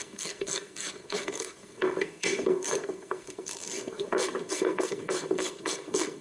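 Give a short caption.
Hand ratchet clicking in quick runs as the throttle body bolts are backed out.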